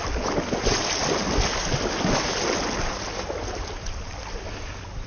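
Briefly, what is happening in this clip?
Shallow creek water running over a riffle, with wind noise on the microphone.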